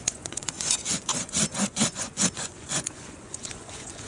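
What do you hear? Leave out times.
A stick of firewood being cut by hand with a blade.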